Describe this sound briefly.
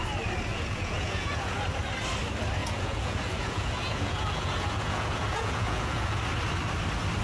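Lorry engines running in busy road traffic, a steady low rumble, with people talking in the background.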